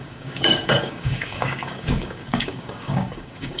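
A few light clinks of cutlery against dishes. The first, a little over half a second in, is the loudest and rings briefly; smaller taps follow over the next two seconds.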